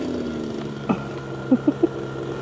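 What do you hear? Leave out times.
Rossi .53 two-stroke glow engine on an RC model plane running on the ground.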